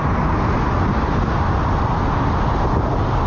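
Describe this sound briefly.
A car driving at steady speed: constant road and tyre noise with wind rushing past the microphone.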